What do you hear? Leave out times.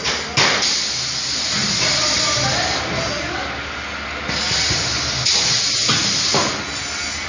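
Fry-basket paper liner forming machine running.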